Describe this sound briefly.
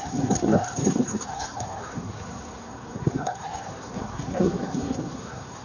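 Small dog giving short, high, rising-and-falling yips and whines again and again while playing, with bursts of low scuffling noise in between.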